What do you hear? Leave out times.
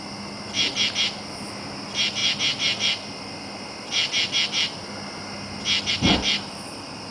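Katydid calling over and over.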